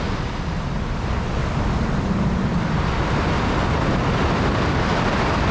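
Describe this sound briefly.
Sea waves breaking and washing on the shore in a steady surf.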